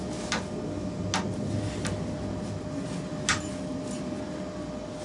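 A few short clicks and light knocks as a heavy wood log is handled and turned by hand against a lathe, over a steady low workshop hum.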